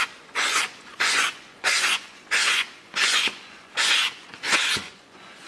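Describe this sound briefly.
Machete with a field-sharpened edge slicing through thin brown paper.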